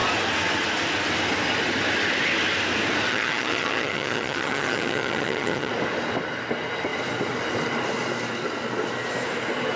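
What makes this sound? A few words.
passenger train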